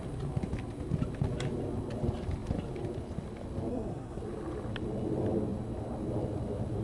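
Dull hoofbeats of a horse cantering on a sand arena, with a few sharper knocks, under a steady low rumble of wind on the microphone.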